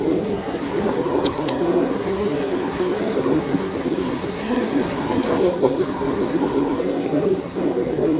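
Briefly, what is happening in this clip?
Steady rushing wind noise on the microphone of a bicycle being ridden, mixed with traffic noise from the road alongside.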